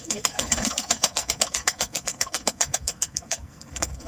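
A flock of domestic pigeons pecking at scattered grain: a fast, irregular run of dry clicks, about a dozen a second, which stops about three and a half seconds in.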